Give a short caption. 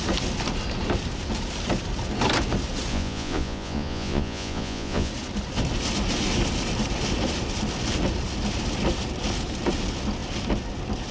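Rain pattering on a moving car, heard from inside the car, over steady road and tyre noise.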